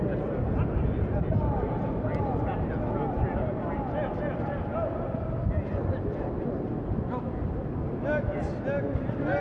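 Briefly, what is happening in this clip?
Distant, overlapping voices of players talking and calling across an open field.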